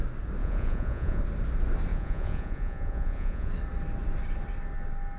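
Tram running along the rails, heard from inside the car: a steady low rumble, with a faint thin whine coming in about two seconds in.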